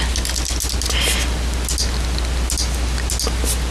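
Computer keyboard typing: a string of faint, irregularly spaced key clicks as a single word is typed.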